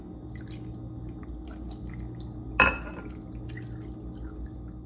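Kitchen preparation sounds: scattered small wet drips and light clicks over a low steady hum, with one louder clink a little under three seconds in.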